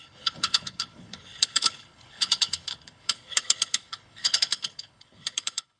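Hand come-along being ratcheted under load, lifting an engine on its chain: each stroke of the lever gives a quick run of metallic pawl clicks, in bursts with short gaps. The clicking stops abruptly about five and a half seconds in.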